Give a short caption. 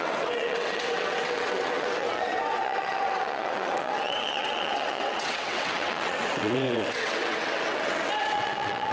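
Ice hockey rink sound during play: a steady wash of crowd and arena noise with skating, a few sharp clacks of sticks and puck, and several long held voices from the stands.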